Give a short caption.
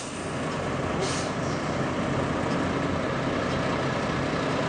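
Semi truck's diesel engine running steadily.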